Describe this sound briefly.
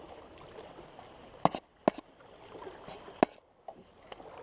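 Wind-driven water lapping and sloshing close by, with several sharp knocks from the rod and reel being handled while a fish is played.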